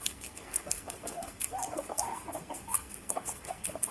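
Guinea pigs crunching lettuce, a quick run of sharp chewing clicks, with soft little squeaks and chirps from the pigs.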